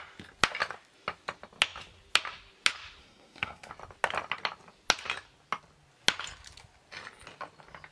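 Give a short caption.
Hand tool striking over and over.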